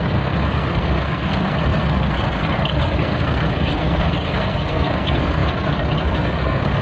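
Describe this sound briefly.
A 2004 Mitsubishi Canter truck's diesel engine running steadily, heard from inside the cab as it drives over a rough stone-and-dirt track.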